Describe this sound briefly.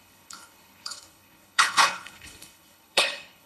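Steel plate and spoon clanking against a stainless steel pot as fried boondi is tipped in and stirred.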